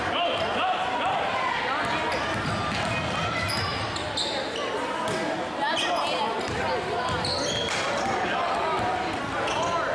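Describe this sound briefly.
Basketball game sounds in a large gym: a ball bouncing on the hardwood court among shouting voices from players, bench and crowd, with the hall's echo.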